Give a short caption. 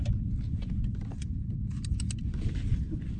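Scattered sharp clicks and taps of fishing gear being handled on a kayak.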